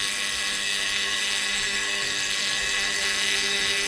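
Steady electrical hum of an AC TIG welding arc on aluminum, heard faintly and evenly with no change.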